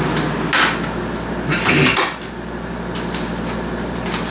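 An interior door with window blinds on it being pushed shut: a click under a second in, then a louder knock and rattle about two seconds in that ends in a dull thump, followed by a few faint taps.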